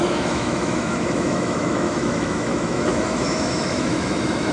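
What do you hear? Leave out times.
JCB 3DX backhoe loader's diesel engine running steadily while the backhoe arm digs soil and swings to load a tipper truck.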